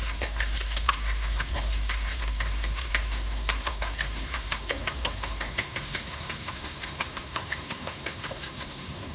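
Fork beating eggs in a ceramic bowl: quick, even clinks of the fork on the bowl, about four a second, that stop near the end.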